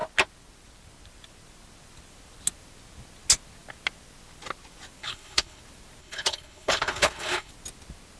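Scattered sharp clicks and taps from a can of ground coffee being handled: the plastic lid coming off and being set down, and a metal spoon knocking against the can. There is a short run of scraping about six and a half seconds in.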